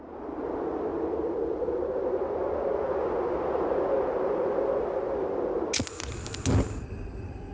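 A steady rushing whoosh of ambience fades in from silence over the first second and holds for about six seconds. A few sharp clicks follow around six to seven seconds in.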